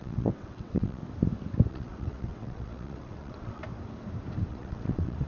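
Wind buffeting the microphone: a low rumble with irregular gusts.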